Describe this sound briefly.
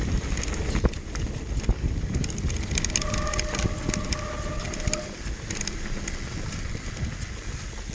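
Downhill mountain bike ridden fast over rough ground: a continuous rumble of tyres and suspension with many sharp knocks and rattles from the chain and frame, and wind buffeting the microphone.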